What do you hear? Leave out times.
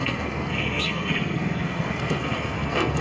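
Diesel engines of a crawler excavator and a wheel loader running under work, a steady heavy rumble.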